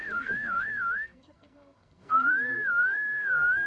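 A person whistling a short warbling phrase, then after a pause of about a second a second, smoother phrase that rises and falls. It is the couple's whistle, the signal between husband and wife that stands for their love.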